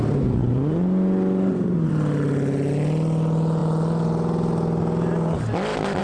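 Koenigsegg CCX twin-supercharged V8 running very loud as the car pulls away. The engine note rises, holds steady at a high pitch for several seconds, then drops sharply about five and a half seconds in and climbs again.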